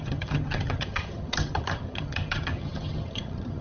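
Typing on a computer keyboard: about a dozen short, irregular key clicks, thinning out in the last second.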